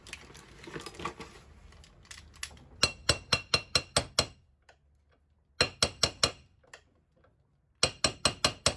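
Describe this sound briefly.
Metal clicks and knocks as the metal anchor pressure plate is handled against a wooden roof rafter.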